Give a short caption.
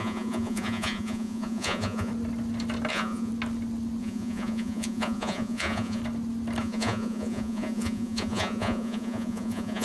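A lovebird's beak and the food it carries clicking and tapping irregularly against a plastic water dish and wire cage bars.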